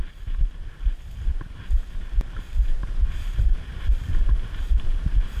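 Footsteps of someone walking through tall dry grass: low thumps about twice a second, with faint rustling and wind on the microphone.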